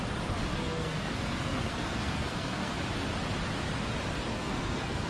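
Waterfall: a steady, loud rush of falling water with no breaks.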